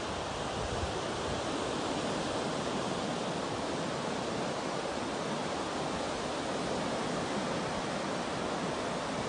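Sea waves breaking and washing in over a sandy beach, heard as a steady, even rushing of surf.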